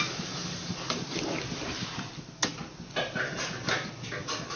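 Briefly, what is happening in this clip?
Soup boiling in a metal pot with a steady bubbling hiss.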